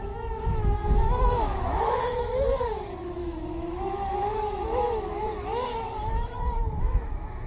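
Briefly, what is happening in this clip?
OFM Hyper 330 racing quadcopter's motors and propellers whining in flight.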